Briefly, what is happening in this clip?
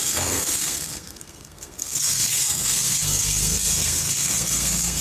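Plastic glove crinkling and rustling as a gloved hand squeezes and works a ripe mango, with a few short breaks.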